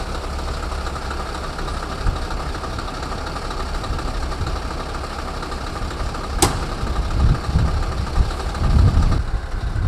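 Heavy-truck diesel engines idling at a recovery, a steady low rumble with a held mid-pitched drone over it. A single sharp click comes about two-thirds of the way through, followed by uneven low rumbling near the end.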